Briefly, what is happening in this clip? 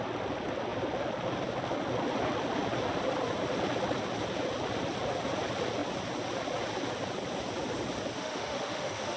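Wind rushing over the microphone of a bicycle-mounted camera riding fast on asphalt, mixed with tyre noise.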